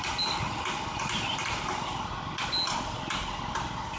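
Buttons pressed on a Pelonis evaporative cooler's control panel: a string of sharp clicks, two of them with a short high beep, over the steady rush of the cooler's fan. The presses are attempts to select its natural mode, which does not work on this unit.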